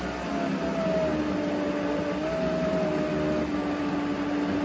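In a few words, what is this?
blender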